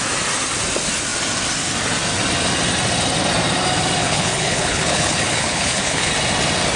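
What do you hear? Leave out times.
Hefty-G cultivating tractor's engine running while its front-mounted propane flame weeder burns on high power, a steady roar.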